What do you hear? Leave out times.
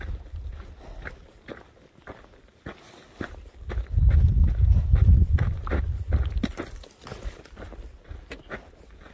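A hiker's footsteps on a rocky dirt trail, with the tips of trekking poles clicking on the ground at a steady walking pace. Low rumbles on the microphone come and go several times.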